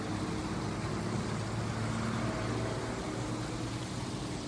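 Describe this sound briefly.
Street traffic.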